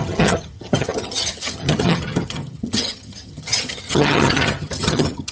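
Knives, forks and spoons clinking and rattling together in a wicker cutlery tray as it is handled, a run of metallic clinks and knocks that is loudest a little after four seconds in.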